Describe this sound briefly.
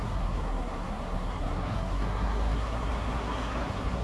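Class 31 diesel locomotive at the head of a test train approaching slowly, its engine a steady low rumble.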